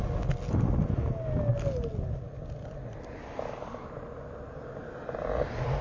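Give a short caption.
Onewheel XR's electric hub motor whining as it rides, its pitch drifting with speed, over steady tyre rumble on asphalt heard right beside the wheel.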